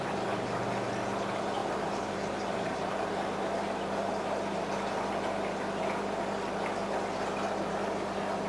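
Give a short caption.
Aquarium water pump and filter running: a steady trickling, pouring water noise over a low motor hum.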